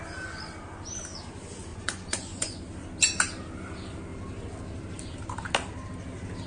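A few sharp taps and clicks as an egg is taken from a dish and its shell cracked open by hand, the loudest pair about three seconds in. Birds chirp in the background.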